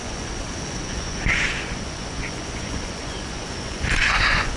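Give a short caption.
Irregular footsteps and knocks on weathered wooden deck boards, with grass and brush rustling past.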